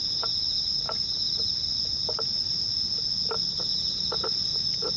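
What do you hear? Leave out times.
Insects singing in a steady, high, continuous trill, over irregular small clicks and smacks of a cat eating wet food from a tin can, its face pushed into the can.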